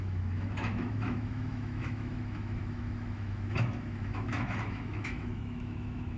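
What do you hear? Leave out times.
Kobelco SK200 excavator's diesel engine running steadily as it digs and loads soil into a ten-wheel dump truck.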